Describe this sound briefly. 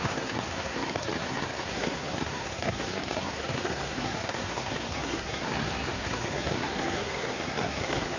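Heavy rain falling steadily on grass and a wet brick path with puddles, an even hiss with no breaks.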